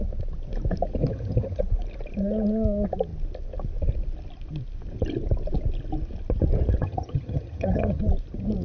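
Underwater sound heard through a camera housing: a steady muffled rumble of moving water, scattered clicks and knocks. Two short muffled humming tones come through, a little after two seconds in and again near the end.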